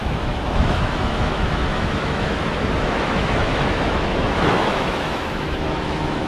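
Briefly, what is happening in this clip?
Ocean surf washing ashore in slow swells, with wind buffeting the microphone.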